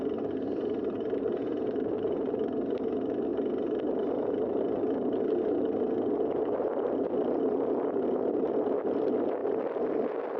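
Steady rush of wind on a bike-mounted camera's microphone, mixed with the tyre noise of a bicycle rolling along a paved road.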